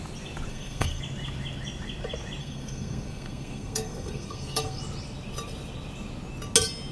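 Stainless steel billy pot clinking against its handles and the camp stove as it is lowered and set down: a few sharp metal clicks, the loudest near the end. Birds sing repeated chirping phrases in the background.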